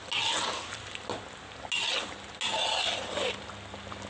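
Wooden spatula stirring a thick coconut-milk prawn sambal in a pan, knocking and scraping against the pan four times in the first three seconds, over the gravy's simmering sizzle; the dish is at the end of its cooking.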